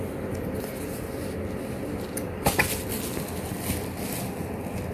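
Cardboard cosmetics box being opened by hand, with paper rustling and a sharp double click a little before the middle, over a steady low hum.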